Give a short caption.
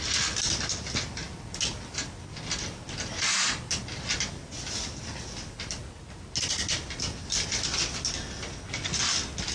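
Toy construction vehicles being handled by hand: light, irregular clicks, taps and rattles of small plastic and die-cast parts, with a few louder knocks.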